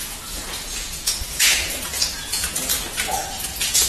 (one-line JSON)
{"title": "Audun-le-Tiche, France - Audun shaft", "date": "2016-08-20 10:40:00", "description": "Sound of the water falling in the Audun-le-Tiche ventilation shaft, which is 80 meters deep.", "latitude": "49.46", "longitude": "5.96", "altitude": "338", "timezone": "Europe/Paris"}